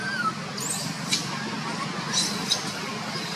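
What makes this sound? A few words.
monkey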